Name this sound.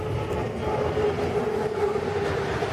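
freight train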